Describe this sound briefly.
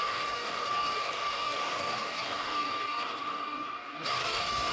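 Rottler cylinder boring machine running, its boring bar cutting a cylinder in a Chevy small-block V8 block: a steady machine hum with a high whine.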